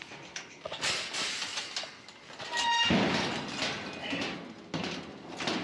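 Metal livestock gate and wire pen panels clanking and rattling as a goat is moved into the scale pen: sharp knocks in the first second, a brief ringing clang near three seconds, then a louder spell of rattling.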